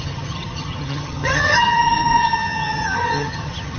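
A dog howling once: the call rises quickly, holds one high, steady pitch for about a second and a half, then drops away at the end.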